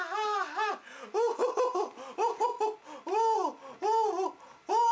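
A young man laughing loudly in a high-pitched voice. A drawn-out, wavering cry breaks off about half a second in, and a string of separate short laughs follows.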